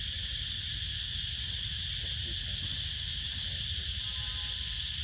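Steady chorus of forest insects, a constant high-pitched hiss that does not change, over a low rumble.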